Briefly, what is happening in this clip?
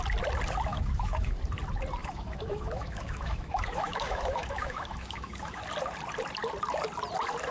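River water lapping and trickling close by, with many small irregular gurgles around a wading angler.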